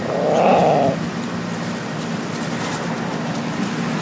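A small dog growling in play: one rough growl, rising and falling in pitch, lasting about a second near the start.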